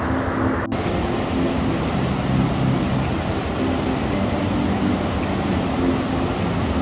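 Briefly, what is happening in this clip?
Floodwater pouring over a reservoir's overflowing concrete spillway and churning down the rocks below, a loud steady rush of cascading water.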